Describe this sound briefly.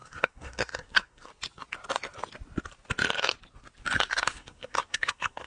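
Close-up eating of braised bone marrow and meat on the bone: wet chewing, lip smacks and sucking, with irregular sharp clicks.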